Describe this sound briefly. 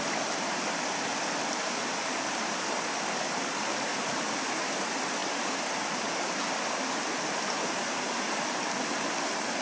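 A small rocky river rushing steadily over riffles and small rapids.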